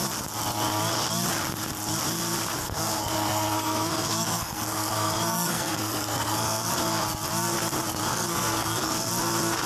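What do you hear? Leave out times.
Mitsubishi brush cutter engine running at high speed, its nylon trimmer line whipping through grass, the engine speed wavering a little as it cuts.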